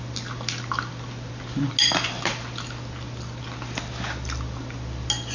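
A person chewing and eating with a fork, with mouth sounds and a few sharp clicks: the loudest about two seconds in and a couple more near the end.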